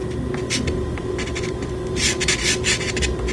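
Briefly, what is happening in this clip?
Pastel stick scratching and rubbing across a paper board in a few short bursts of strokes, faint.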